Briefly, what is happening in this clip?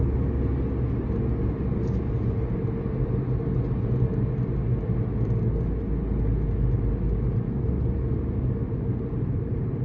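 Car driving, its engine and road noise making a steady low drone.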